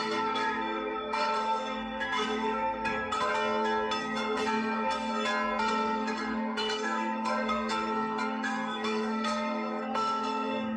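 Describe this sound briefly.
Swinging church bells, a set of four cast by the Felczyński foundry and tuned to A, C, E and G-sharp, ringing together in a full peal.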